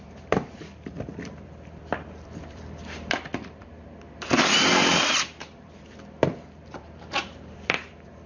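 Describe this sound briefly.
DeWalt cordless impact driver backing out the 3/8-inch bolts of a golf-cart seat's hip-restraint bracket.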